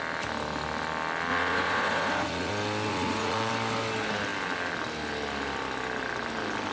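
1972 Johnson 6 hp two-stroke outboard running, revving up about half a second in and easing back down a few seconds later, then stopping just before the end.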